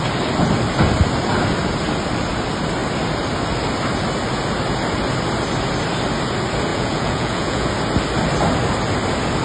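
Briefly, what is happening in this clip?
Steady rushing noise of a river in flood, with turbulent brown floodwater pouring through and under a road bridge.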